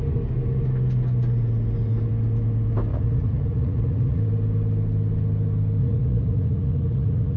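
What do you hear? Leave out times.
Toyota 1JZ VVTi straight-six engine of a swapped Nissan 240SX, heard from inside the cabin, droning at a fairly steady engine speed.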